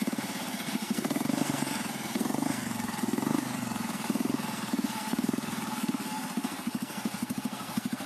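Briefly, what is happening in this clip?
Royal Enfield Bullet's single-cylinder four-stroke engine idling steadily after a kick start.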